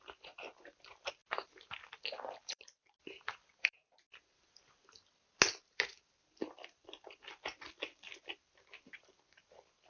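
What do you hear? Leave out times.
Biting and chewing of Korean blood sausage (tong-sundae).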